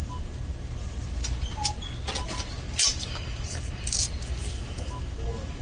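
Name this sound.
room hum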